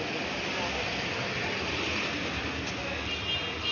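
Town street traffic noise: a steady hum of engines and road noise, with people's voices mixed in.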